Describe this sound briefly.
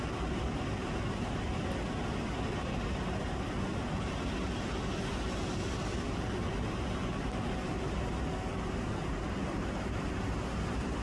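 Steady low rumbling background noise with no distinct events and an even level.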